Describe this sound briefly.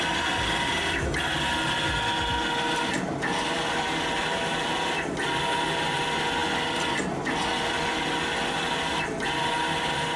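Mimaki JV33-130 wide-format inkjet printer printing, its print-head carriage whirring steadily across the media pass after pass.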